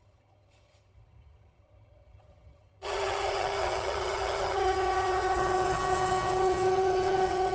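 SmartBench CNC router's spindle starting with a sudden loud, steady whine about two and a half seconds in, running the 3 mm ball-nose cutter. A couple of seconds later more tones and a low rumble join it, and the sound eases off near the end.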